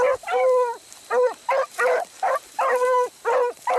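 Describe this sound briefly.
Beagles baying while trailing a rabbit through field cover.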